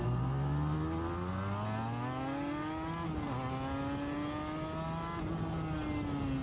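Race motorcycle engine heard onboard, rising in pitch as it accelerates, then dropping sharply about three seconds in at an upshift. It pulls up again, then eases off slightly near the end.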